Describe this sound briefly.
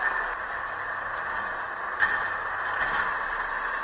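K'NEX Corkscrew Coaster running: its battery motor drives the plastic lift chain with a steady whirring clatter, and the plastic car rattles along the plastic track with a few small clicks.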